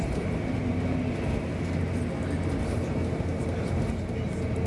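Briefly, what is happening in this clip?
Steady low engine drone heard from inside a vehicle moving across an airport apron.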